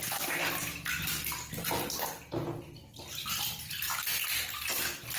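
Water sloshing and splashing in a plastic washtub as a hand scrubs a large toy figure under the surface, in irregular swishes.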